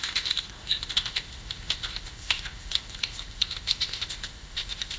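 Computer keyboard being typed on: a quick, irregular run of soft key clicks as a short sentence is typed.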